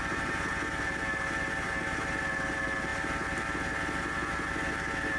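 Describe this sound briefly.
1997 Ford F-150 engine idling with a steady, high-pitched whine from the engine's belt-driven accessories. The whine persisted after the air-conditioning compressor pulley was replaced, so it is not that pulley's bearing.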